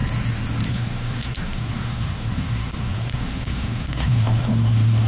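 Low steady electrical hum from a switching power supply under load, stronger for about a second near the end, with scattered sharp, high-pitched ticks and clicks.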